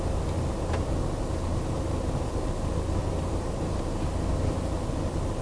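Steady low rumble of the Renault Trafic's Blue dCi 170 diesel engine, heard from inside the cabin, with a faint click about half a second in.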